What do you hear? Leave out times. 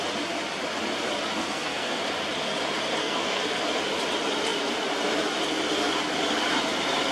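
Hino diesel truck hauling a tank container, its engine running under load as it passes close by, with tyres hissing on wet asphalt.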